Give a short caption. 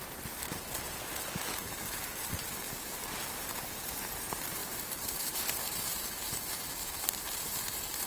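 Burger patties and sliced red onion sizzling on a wire grill over a small wood-burning stove, a steady hiss with the wood fire crackling in scattered sharp pops.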